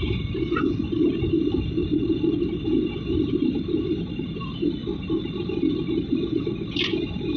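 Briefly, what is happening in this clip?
Steady cabin noise of a jet airliner in flight, a Malaysia Airlines Boeing 737: a dense low rumble of engines and airflow with faint steady higher tones.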